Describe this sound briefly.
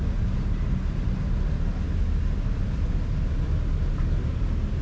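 Steady outdoor background noise: a low rumble under an even hiss, with no distinct event.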